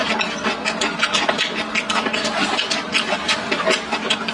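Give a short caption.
Close-up eating: chewing and mouth noises, with chopsticks clicking and scraping against a wooden bowl. There are a few longer rushes.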